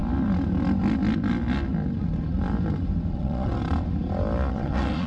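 Quad (ATV) engines revving up and down in short throttle bursts as the quads work slowly through a section of large tyres.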